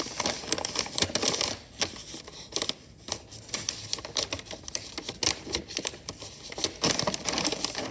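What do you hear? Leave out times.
Christmas wrapping paper crinkling and rustling as hands fold it around a cardboard box, in irregular crackles and crisp snaps.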